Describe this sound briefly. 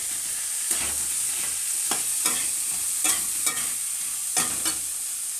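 Carrots, peas and potatoes frying with spices in a metal kadhai, with a steady sizzle, while a metal spatula stirs and scrapes against the pan in irregular clacks.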